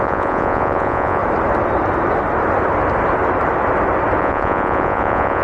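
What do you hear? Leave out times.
Airbus A380-800 jet engines running on the landing rollout: a loud, steady rush of engine noise with no clear whine.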